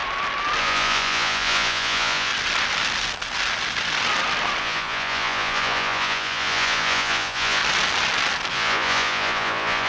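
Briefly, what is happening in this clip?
Loud wind rushing over the microphone of a camera mounted on a hang glider wing in flight, gusting up and down. A faint wavering whistle drifts in and out.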